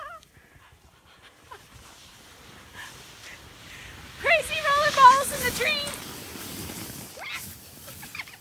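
A skier's high-pitched, wavering whoop about four and a half seconds in, with a few shorter yelps around it, over the hiss of skis running through deep powder snow.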